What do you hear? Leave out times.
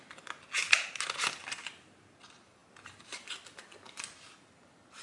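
Cosmetics packaging being handled and opened.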